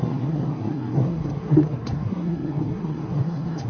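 Low road and engine rumble inside a moving car's cabin, with a short low thump just under two seconds in.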